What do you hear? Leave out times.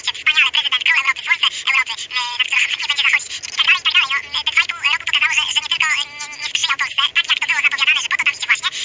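A high, thin, tinny-sounding voice talking almost without pause, with hardly any low tones, like speech heard down a telephone line.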